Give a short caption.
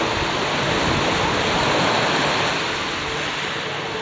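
Wind and choppy sea on a camcorder microphone.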